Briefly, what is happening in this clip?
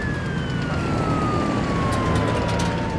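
Police siren wailing.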